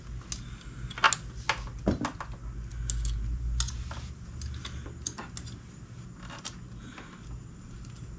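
Small metallic clicks and taps of a throttle cable end and carburetor linkage being handled while the cable is fitted to the bell crank. The clicks come irregularly, sharpest about one to two seconds in.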